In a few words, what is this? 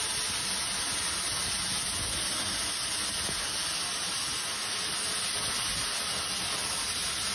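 steam locomotive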